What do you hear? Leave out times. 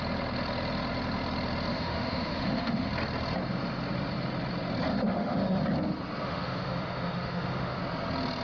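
2008 John Deere 310SJ backhoe's four-cylinder diesel engine idling steadily.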